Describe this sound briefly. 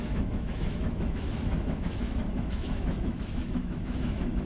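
Austerity 0-6-0 saddle tank steam locomotive working along at slow speed.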